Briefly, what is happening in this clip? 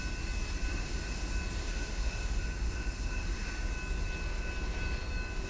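A freight train of tank cars rolls past on a curve with a steady rumble.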